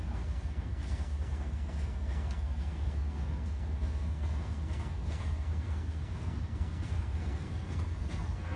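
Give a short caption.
Freight train cars rolling across a steel railroad drawbridge: a steady, deep rumble with scattered wheel clicks.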